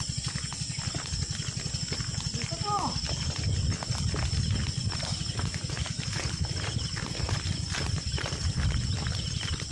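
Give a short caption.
Footsteps on a dirt path strewn with dry leaves: an irregular run of light crunches and scuffs from people walking, with a steady high-pitched hum underneath.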